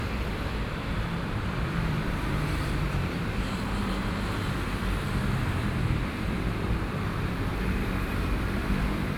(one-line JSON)
{"title": "Xinsheng N. Rd., Zhongshan Dist. - in the Street", "date": "2014-01-20 14:21:00", "description": "walking in the Xinsheng N. Rd., Traffic Sound, Construction Sound, Next to the school, Binaural recordings, Zoom H4n+ Soundman OKM II", "latitude": "25.06", "longitude": "121.53", "timezone": "Asia/Taipei"}